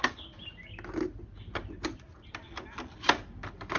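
Sharp plastic clicks and clunks from handling a Sony double-cassette boombox: a cassette and the tape-deck doors and keys being worked. There are about half a dozen separate clicks, the loudest a little past three seconds in.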